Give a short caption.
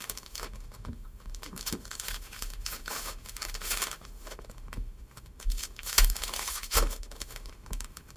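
Foil wrapper of an SP Authentic Golf trading card pack being torn open and crinkled by hand.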